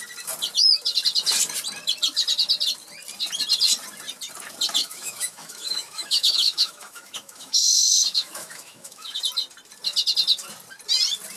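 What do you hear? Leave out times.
Norwich canary singing: phrases of rapid high trills with short rising and falling whistled notes, broken by brief pauses.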